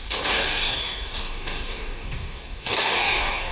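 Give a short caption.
Squash ball being hit around the court: a run of sharp hits and thuds echoing off the walls, about four or five in all.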